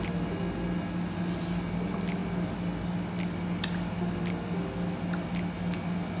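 Wet mouth sounds of someone eating an ice pop: sucking and light smacking clicks scattered through, over a steady low hum.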